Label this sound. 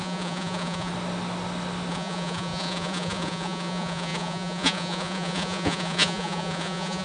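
clamps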